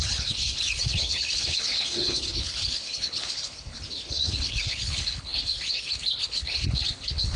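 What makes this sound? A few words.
birds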